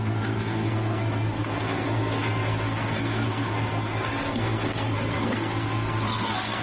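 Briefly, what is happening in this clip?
Electric concrete mixer running with a steady hum.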